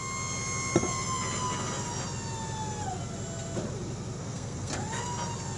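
Hydraulic pump of the hy-rail guide-wheel system whining as it drives the rail-wheel arms. Its pitch sags as the load builds toward the end of travel, where the arms lock, and it runs twice. A sharp click comes about half a second in and another as the second run starts, over a low steady hum.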